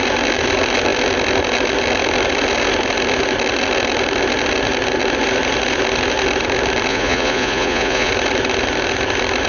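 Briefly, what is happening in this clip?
Motorcycle engine running steadily at highway cruising speed, mixed with wind and road noise on the bike-mounted camera's microphone.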